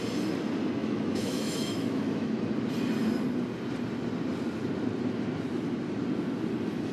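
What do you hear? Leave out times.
BNSF freight train rolling steadily past with a continuous rumble of steel wheels on rail. Short high-pitched wheel squeals come and go a few times.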